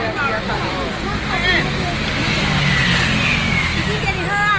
walking on the Road, Many tourists, Various shops voices
Please turn up the volume a little. Binaural recordings, Sony PCM D100+ Soundman OKM II
New Taipei City, Taiwan, 5 April 2014